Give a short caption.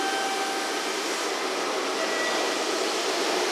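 Red Meitetsu electric train, a 6000-series and 6500-series set, pulling out of the station: wheel clatter and running noise.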